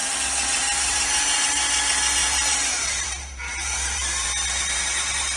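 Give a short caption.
WPL B-24 RC truck's small electric drive motor and gearbox whirring as the wheels spin freely in the air.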